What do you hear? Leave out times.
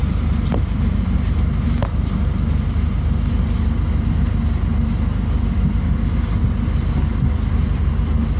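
Steady low rumble of a bus engine idling at the stop, with a few sharp clicks scattered through it and faint voices in the background.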